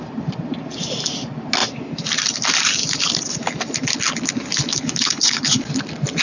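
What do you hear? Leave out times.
Clear plastic card sleeves crinkling and crackling as they are handled.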